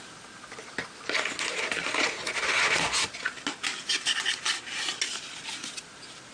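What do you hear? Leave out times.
Cardboard boxes and a plastic bag being handled and opened: irregular crinkling, rustling and tearing with small taps and clicks, coming in bursts.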